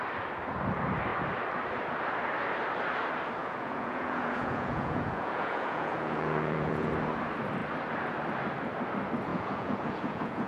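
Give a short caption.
SR King Arthur class No. 777 Sir Lamiel, a two-cylinder 4-6-0 steam locomotive, working a passenger train.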